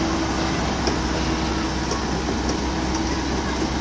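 Mini excavator's diesel engine running steadily, with a faint steady whine over a low hum.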